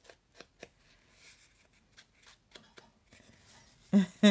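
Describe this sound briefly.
Foam ink blending tool rubbed and dabbed along the edges of a paper tag, inking the edges: faint, irregular brushing and scuffing strokes of foam on paper.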